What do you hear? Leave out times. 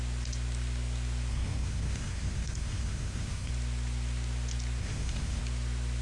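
Computer keyboard keys clicking in irregular runs as text is typed, over a steady low electrical hum.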